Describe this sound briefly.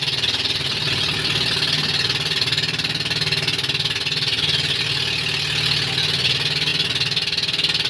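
Engine of a motorized outrigger boat running steadily with the boat under way across choppy water.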